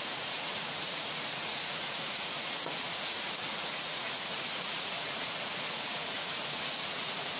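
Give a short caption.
Heavy rain falling.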